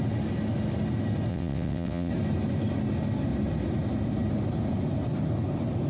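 Airbus A350 cabin noise beside the Rolls-Royce Trent XWB engine during the final moments of the landing approach, low over the runway: a steady low rumble of engine and airflow.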